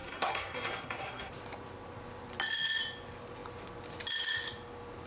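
Two short high-pitched tones, each about half a second long and about a second and a half apart, over a steady low hum.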